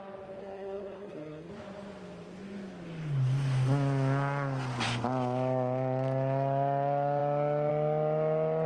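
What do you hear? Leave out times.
Rally car engine revving hard through the gears, its pitch climbing and dropping with each shift.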